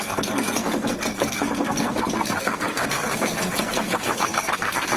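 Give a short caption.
Chemistry lab glassware apparatus rattling and bubbling fast and loud as it boils over with smoke.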